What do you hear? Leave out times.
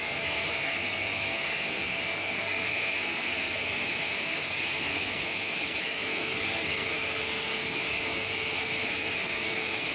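Granite block-cutting saw running steadily, a continuous hissing mechanical whine as it saws the stone wet.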